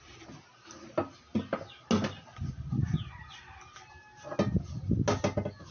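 A series of knocks and thumps as a 15-inch Joson speaker driver is set and handled inside a wooden speaker cabinet, loudest around two and five seconds in. A chicken clucks faintly in the background.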